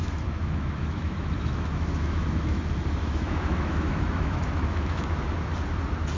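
Steady low rumble of outdoor background noise, with a few faint scattered clicks.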